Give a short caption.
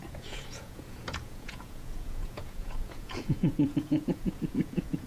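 Spoon and chopsticks clicking and scraping on a ceramic plate while eating.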